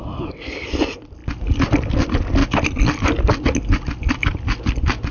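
Close-miked chewing of a mouthful of braised kimchi and rice, with wet mouth sounds and quick clicky crackles. The chewing starts in earnest about one and a half seconds in, after a softer noisy sound as the bite is taken.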